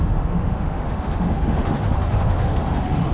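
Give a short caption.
Busy city street: chatter of a pedestrian crowd mixed with traffic noise.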